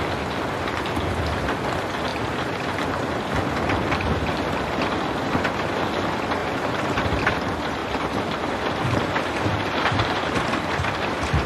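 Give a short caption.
Steady rain: an even hiss with scattered louder drops ticking through it and a soft low rumble underneath.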